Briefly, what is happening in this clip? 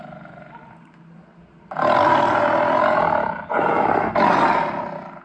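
Recorded tiger roars and growls played back in a series of long, rough calls, with short breaks between them.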